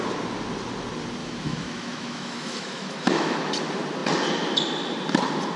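Tennis racket strikes and ball bounces on an indoor hard court: a sharp pop of the near player's forehand right at the start, then more hits and bounces, the strongest about three and five seconds in. A brief high squeak comes about four and a half seconds in, over a steady rush of air from the hall's ventilation fans.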